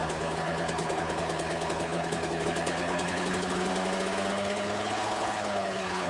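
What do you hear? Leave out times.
Yamaha YZ250 two-stroke dirt bike engine running steadily on a freshly fitted spark plug that replaced a fouled one.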